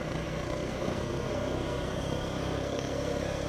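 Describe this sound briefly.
Yamaha Jupiter MX 135's single-cylinder four-stroke engine pulling steadily under load in third gear up a steep climb, its exhaust very noisy from a leak at the header neck.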